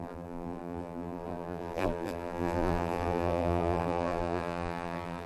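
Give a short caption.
A sharp click as the charging plug is released from an electric van's charge port, with a few faint clicks a little earlier.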